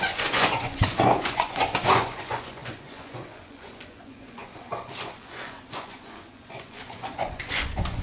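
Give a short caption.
Young beagle barking in play.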